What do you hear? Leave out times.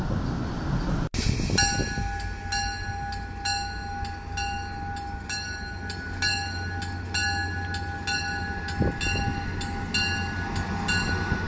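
NJ Transit Comet coaches rolling past.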